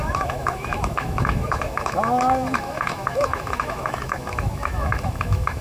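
Indistinct voices of players calling out across an open softball field, with many short faint ticks throughout.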